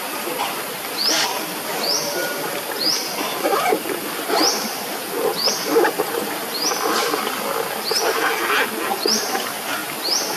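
A short, high, upward-sweeping animal chirp repeated about ten times, roughly once a second at uneven spacing, over fainter scattered rustling sounds.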